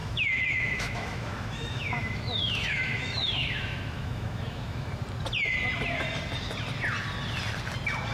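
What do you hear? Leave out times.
Birds calling again and again, each call a clear whistle that slides down in pitch, over a steady low hum.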